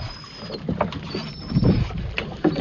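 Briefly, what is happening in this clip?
Gillnet being hauled by hand over the side of a small fibreglass boat: uneven pulls of wet net rustling and knocking against the hull, with scattered clicks.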